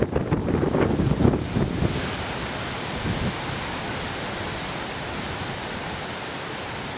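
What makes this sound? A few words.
wind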